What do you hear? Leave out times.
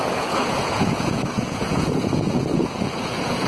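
Water splashing and rushing along the hull of a small sailing boat under way, with wind buffeting the microphone.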